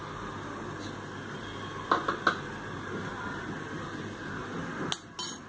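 A spoon clinking lightly against a stainless steel bowl as paste is added to beaten egg: two short clinks about two seconds in and two more near the end, over a steady background hiss.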